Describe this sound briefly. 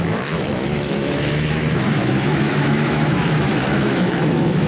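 Racing quad (ATV) engines revving hard, several at once, their pitch rising and falling as the riders accelerate, shift and back off.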